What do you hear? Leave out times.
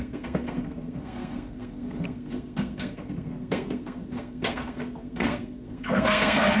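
Scattered plastic clicks and knocks as a flush plate is pressed onto a Geberit concealed cistern frame.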